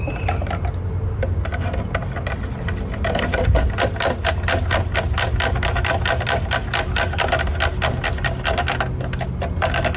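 A thin stirring rod knocks rapidly against the inside of a plastic tub as paint is mixed with acrylic thinner. The clicks run about five a second, growing louder and steady about three seconds in.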